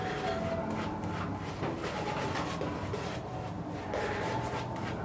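Omega shaving brush rubbed over stubble, working Wilkinson Sword shaving soap lather into the beard: a quiet, scratchy swishing of bristles.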